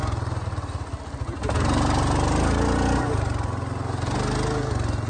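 ATV engine running under throttle, revving up about one and a half seconds in and easing back a second and a half later.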